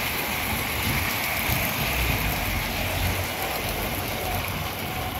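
Model train wagons rolling along garden railway track, a steady rattling clatter of many small wheel ticks that fades near the end.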